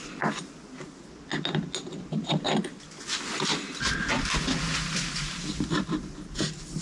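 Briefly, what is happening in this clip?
Light clicks and knocks of metal parts being handled on a wooden board.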